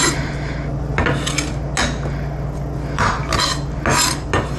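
Chef's knife knocking and scraping on a wooden cutting board while diced onion is gathered and moved, about eight irregular knocks and short scrapes.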